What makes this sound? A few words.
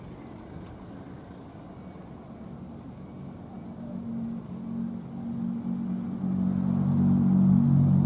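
locomotive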